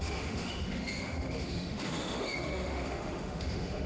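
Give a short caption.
Doubles match play on an indoor court: a run of sharp, irregularly spaced hits with players' voices.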